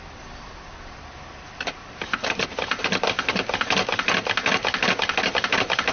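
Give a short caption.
Hand crank of a Nintendo Mini Game Series horse-racing toy being turned fast, driving the plastic horses down the track with a rapid, even clatter of plastic clicks.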